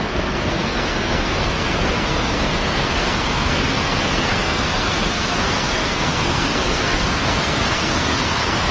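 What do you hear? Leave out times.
Rushing water of a stream cascading over rocks, a loud, steady hiss.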